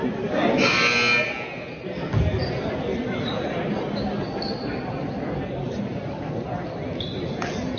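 Gymnasium scoreboard horn buzzing once, about half a second in and for under a second, signalling the end of a timeout. Crowd chatter fills the hall, with a low thud of a basketball bounce soon after the horn.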